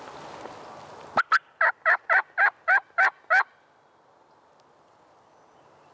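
A run of about nine evenly spaced turkey yelps, roughly four a second, lasting a little over two seconds.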